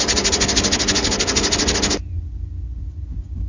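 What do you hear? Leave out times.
Sandpaper rubbing on a carved basswood lure body in quick, gritty strokes.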